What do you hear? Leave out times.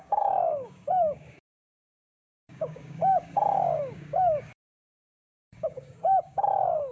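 Spotted dove cooing: about five repeated phrases, each of short coos around a longer drawn-out coo that falls in pitch.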